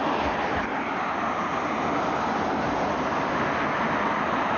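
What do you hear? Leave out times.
Steady road traffic noise: cars and vans driving past, tyres and engines, with no clear siren.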